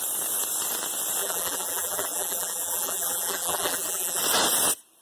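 Compressed air hissing steadily from a Triumph 950 tire changer's bead blaster and inflator as a new trailer tire is inflated on its rim. A brief louder burst comes near the end, then the air cuts off suddenly.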